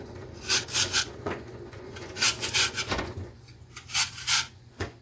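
A blade working a raw lotus root: short rasping strokes, about a dozen in irregular groups.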